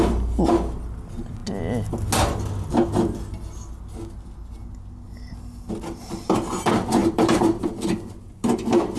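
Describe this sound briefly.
Handling noise as the metal burner door plate of a Suburban NT-30SP RV furnace, fitted with a new gasket, is worked into place.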